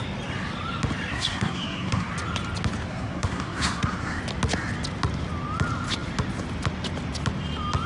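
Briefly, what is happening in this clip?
A basketball being dribbled on a paved outdoor court.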